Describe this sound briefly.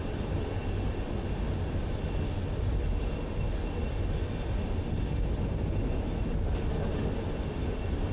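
Passenger train running, heard from inside the carriage: a steady rumble of wheels and running gear.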